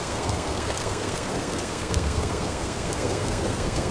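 Steady ambient rain falling, with faint scattered drop ticks.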